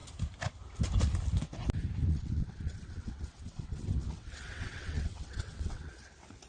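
A pony's hoofbeats at a canter on grass, a dull uneven thudding that is loudest in the first half and fades later.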